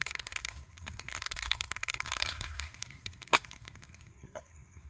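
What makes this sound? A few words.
spray can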